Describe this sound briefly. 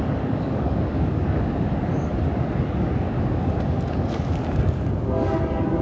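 Steady low outdoor rumble while the railroad crossing gates rise.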